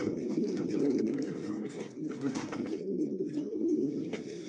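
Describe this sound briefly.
A flock of domestic pigeons cooing together, a dense, continuous low murmur of overlapping coos.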